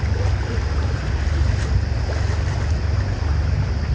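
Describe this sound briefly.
Tour boat under way: a steady low engine drone with water rushing past and wind on the microphone.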